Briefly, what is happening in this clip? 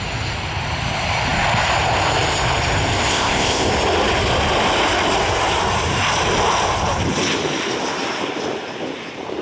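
Jet engines of a Boeing 737-800 (CFM56-7B) on short final and in the flare, passing close.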